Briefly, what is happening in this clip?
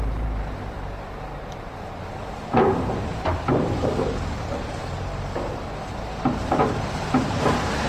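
Cars being driven off a ferry, their wheels knocking over the vehicle ramp in sharp clanks, often in close pairs, over a steady low engine rumble.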